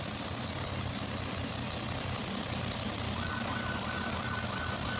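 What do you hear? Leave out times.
Methanol-fuelled Chevy V8 monster truck engine starting up and running very loud.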